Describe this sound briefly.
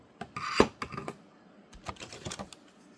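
Irregular bursts of clicking and rattling from hard objects, about five clusters.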